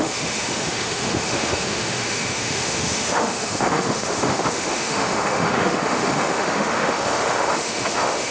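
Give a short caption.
Aircraft engines running, a steady rushing roar with a faint high steady whine, mixed with uneven gusts of wind on the microphone.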